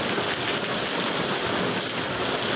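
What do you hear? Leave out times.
Heavy rain falling steadily on a wet road and its puddles, an even hiss.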